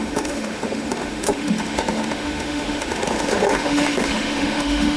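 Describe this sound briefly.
Small scattered clicks and taps of wires, a switch and a plastic tool housing being handled while a power tool is rewired.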